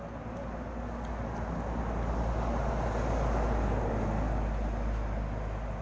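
A road vehicle passing by, its engine and tyre noise swelling to a peak midway and then fading away.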